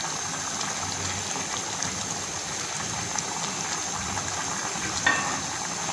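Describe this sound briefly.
A spatula stirs soup in a large steel pot over a steady hiss.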